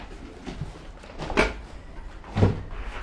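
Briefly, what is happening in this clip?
Eating at a table: chewing, with a handful of sharp knocks and clinks of a glass cup and dishes being handled and set down.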